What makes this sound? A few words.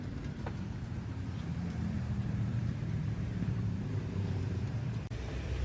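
vehicle engine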